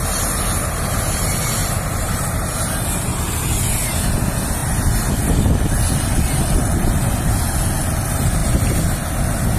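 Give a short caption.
John Deere 5310 tractor's diesel engine running steadily under load, powering a Dashmesh 912 tractor-mounted combine harvester as it cuts and threshes lodged rice.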